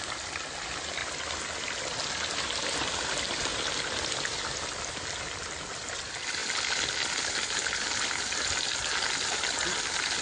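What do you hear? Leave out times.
Vaala fish pieces deep-frying in hot oil in an aluminium pot.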